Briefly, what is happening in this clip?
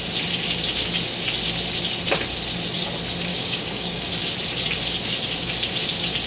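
Veal cutlets frying in a skillet on a gas burner: a steady sizzle with a few scattered pops. A steady low hum runs underneath.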